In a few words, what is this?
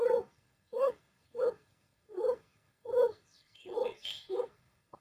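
cat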